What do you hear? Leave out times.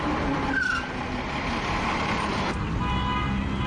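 Street traffic heard from a moving e-bike, with wind rumbling on the microphone.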